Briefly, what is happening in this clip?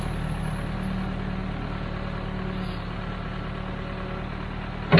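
Case 580K backhoe's diesel engine running steadily while the boom is worked.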